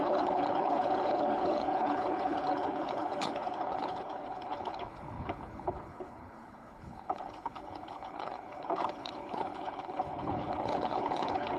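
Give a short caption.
Loaded touring bicycle rolling on asphalt: a steady hum of tyres and road noise, with scattered clicks and rattles.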